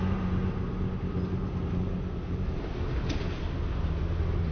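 Wind rumbling on the microphone and tyre noise on wet asphalt as a bicycle rides along a road, with a steady low hum underneath and one short click about three seconds in.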